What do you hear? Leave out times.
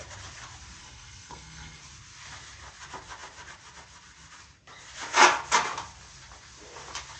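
Steel wool (Bombril) pad scouring grease off a metal gas stovetop, rubbing in circles.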